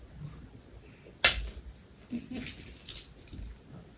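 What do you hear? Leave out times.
Chewing and crunching of a crisp pani puri shell and chatpate.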